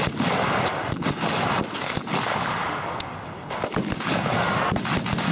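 Small-arms fire of blank rounds in a mock battle: sharp, irregular single shots and quick clusters of shots, over a steady rushing noise.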